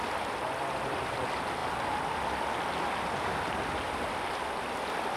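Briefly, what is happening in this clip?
Fast, shallow river running over a rocky bed: a steady rushing of water.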